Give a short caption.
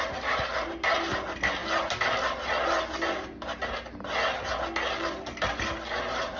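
A spoon stirring and scraping thick, cooking maja blanca in a pot: a steady run of rasping strokes.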